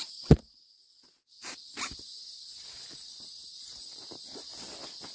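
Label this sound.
duck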